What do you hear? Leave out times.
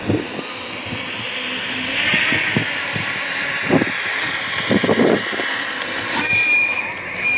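Electric motor drive of a radio-controlled Cessna 336 Skymaster model taxiing over bumpy grass: a high whine that rises and falls in pitch with the throttle, with a few knocks as the landing gear hits the rough ground.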